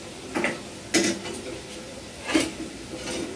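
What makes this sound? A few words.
clicks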